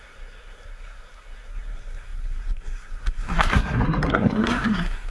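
Small waterfall rushing into a canyon pool, then a sharp splash about three seconds in as a person plunges into the pool with the camera, followed by loud, muffled underwater churning and bubbling.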